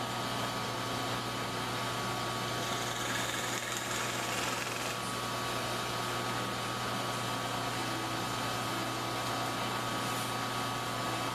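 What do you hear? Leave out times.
Drill press running steadily.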